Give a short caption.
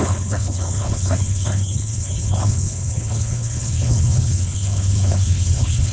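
Soft strokes of a tail brush working through a horse's long tail hair, under a steady high chirring of insects.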